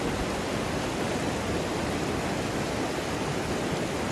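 Fast-flowing mountain stream rushing steadily, an even, unbroken wash of water noise.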